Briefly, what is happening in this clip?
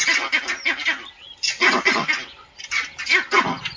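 Porcupines rattling their raised quills in repeated bursts of dry clattering, their defensive warning against a leopard.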